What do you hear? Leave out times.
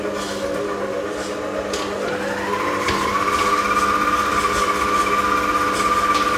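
Electric stand mixer running steadily as it mixes cookie dough.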